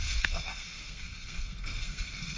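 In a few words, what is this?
mountain bike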